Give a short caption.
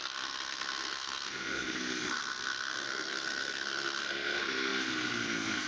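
Kawasaki KLX150 dirt bike's single-cylinder four-stroke engine, heard from on the bike, revving up and dropping back over and over as it runs through the gears. A steady high whine and wind rush over the microphone run alongside.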